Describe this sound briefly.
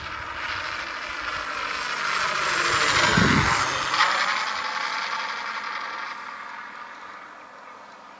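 Radio-controlled model Spitfire flying past overhead.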